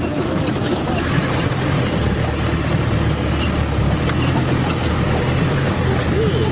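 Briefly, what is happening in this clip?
A 4x4's engine running under load, heard from inside the cab as it drives over a rough muddy track. Its pitch steps up and down as the revs change.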